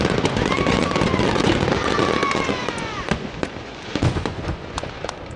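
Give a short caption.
Aerial fireworks going off.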